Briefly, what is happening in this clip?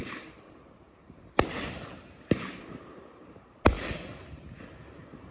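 Happy Family 'Uncle Sam' 500 g firework cake firing shot after shot.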